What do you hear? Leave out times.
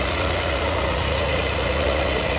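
New Holland 3630 TX Super tractor's 50 hp three-cylinder diesel running steadily under load as it pulls a tine cultivator through the soil.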